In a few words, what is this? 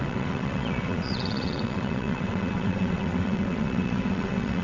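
crossing bell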